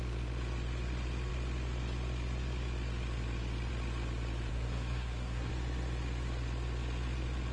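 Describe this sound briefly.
Rayco RG50 stump grinder's engine running steadily.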